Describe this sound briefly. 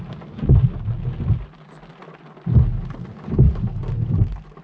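Seat Ateca windscreen wipers with SWF blades sweeping a rain-wet windscreen on a slow setting, heard from inside the cabin.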